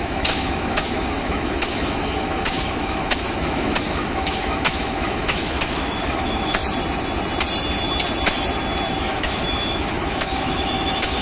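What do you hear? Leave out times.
A CC206 diesel-electric locomotive heading a passenger train, engine running as it pulls slowly away.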